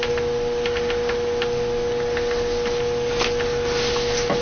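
Light clicks and taps of small metal parts being handled as a washer is fitted onto a Holley 4000 carburettor's choke housing, with two sharper clicks about three and a half seconds in and near the end. A steady high hum tone lies under it all.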